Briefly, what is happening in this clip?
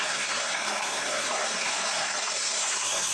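Water trickling and splashing steadily from a hose outlet into a shallow stream.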